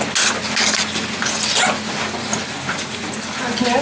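Scattered rustles and light knocks, several in the first two seconds and a few more near the end, of a classroom of students getting papers out. Between them is quiet room tone with a faint steady hum.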